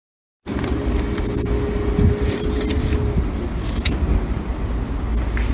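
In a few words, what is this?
insects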